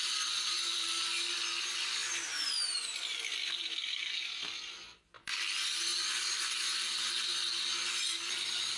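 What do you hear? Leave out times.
Angle grinder with a wire cup brush scouring rust off steel parts, its motor running steadily under the scratchy hiss of the brush on metal.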